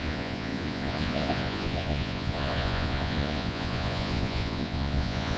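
Small waves breaking and washing up on a sandy shore, a steady rush of surf, with wind buffeting the microphone.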